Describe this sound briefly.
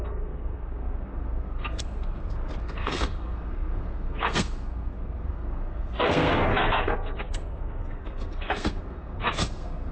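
AR pistol with a Franklin Armory binary trigger fired in an indoor range.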